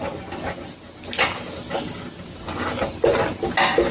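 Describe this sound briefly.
Spatula stirring and scraping thick mashed squash in a metal pan, with irregular knocks and scrapes against the pan.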